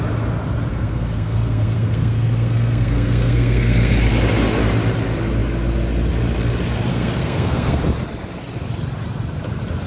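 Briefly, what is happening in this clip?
Road traffic passing close by.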